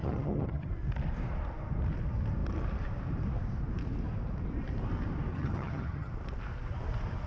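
Ice hockey skates scraping and gliding on the ice under a heavy rumble of wind on the microphone, with a few sharp clicks in between.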